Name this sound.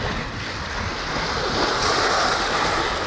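wind and waves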